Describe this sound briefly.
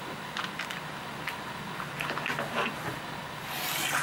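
Handling of a plastic quartz clock movement and small brass washers on a wooden tabletop: a scatter of light clicks.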